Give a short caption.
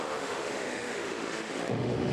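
250 cc kayak-class racing kart engines buzzing at high revs, their pitch rising and falling as the karts race.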